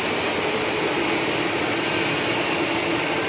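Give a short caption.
Three-layer LDPE blown film line running: a steady, unbroken machinery noise of motors and blowers, with a faint high steady whine over it.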